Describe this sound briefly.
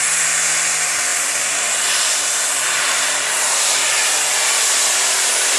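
John Deere open super stock pulling tractor under full load, dragging a weight-transfer sled. Its engine runs hard and steady at high revs.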